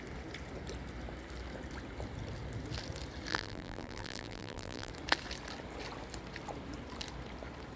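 Steady low rumble of wind on the microphone and the fast-flowing, flooded Rhine, with a few brief sharp clicks, the loudest about five seconds in.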